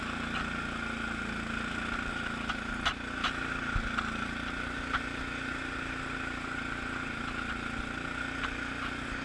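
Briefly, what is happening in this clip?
Allis-Chalmers HB-112 garden tractor engine running steadily while driving a front-mounted rotary broom through snow.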